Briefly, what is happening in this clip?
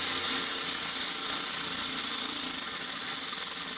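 DeWalt cordless drill running steadily, its 10 mm glass drill bit grinding into a glass bottle wetted with water. This is the final, larger bit boring the hole right through.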